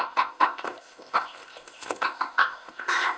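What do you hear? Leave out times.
A hen clucking in long runs of short, rapid clucks.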